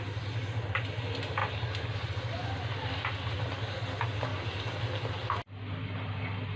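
Luchi sizzling as it fries in hot oil, with a few sharp clicks along the way. The sizzle cuts off about five and a half seconds in, leaving a steady low hum.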